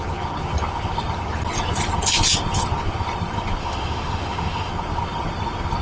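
Steady rain hissing on an outdoor wildlife-camera microphone, with a faint steady hum underneath. A short cluster of sharp crackles comes about two and a half seconds in.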